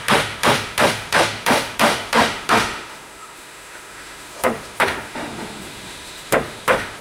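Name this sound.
hammer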